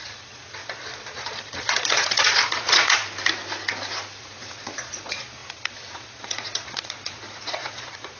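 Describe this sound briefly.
Paper rustling and small clicks as metal paper clips are slid onto the edge of a paper craft fish to hold a paper ring in place.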